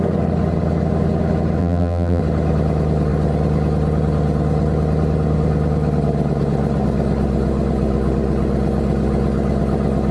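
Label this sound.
car engine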